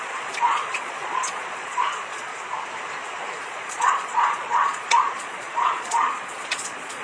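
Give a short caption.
A dog barking in short, sharp barks: a few scattered ones.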